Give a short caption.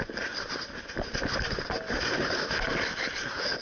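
Continuous rubbing, crackling and knocking of an action camera strapped to a puppy, jostled against its fur and mount as the dog moves about.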